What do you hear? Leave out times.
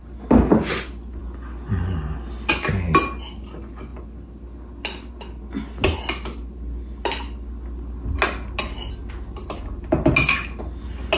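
A metal spoon clinking and knocking against ceramic bowls and glass jars as food is spooned from bowls into jars: scattered sharp clinks at irregular intervals, with short gaps between them.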